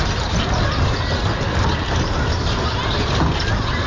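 Steady rumbling, hissing noise of a spinning kiddie car ride in motion, with children's voices faintly in the background.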